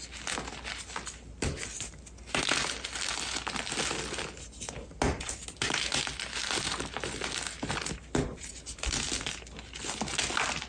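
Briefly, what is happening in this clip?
Blocks of Ader gym chalk (magnesium carbonate) being crushed and crumbled by hand: dry, irregular crunching with louder sharp snaps here and there as harder pieces break.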